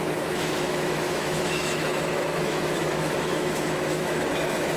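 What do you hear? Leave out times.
Steady droning hum with a constant low tone, over the room noise of a large hall, with a few faint clicks.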